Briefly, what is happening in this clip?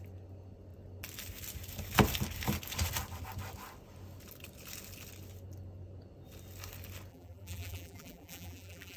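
Crinkling and rustling as a filled rice-paper and tortilla wrap is assembled and rolled by hand, with a few sharper handling and knife-cutting sounds. The sound changes abruptly several times.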